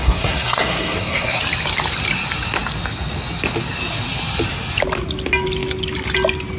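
Wet shredded cabbage and carrot being stuffed by hand into a glass jar, with brine dripping and trickling back into an enamel bucket and scattered sharp clicks against the glass.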